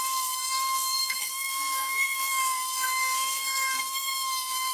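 Corded electric palm sander running steadily against a cured epoxy resin table top, a steady high whine.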